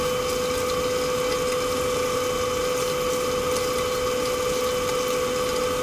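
Chicken wings deep-frying in hot oil in a wok: a steady, even sizzle with a steady hum under it.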